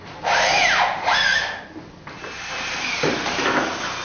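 Two short, harsh scraping strokes, each with a squeal that rises and falls in pitch, followed by a steady hiss from about two seconds in: tool work on material.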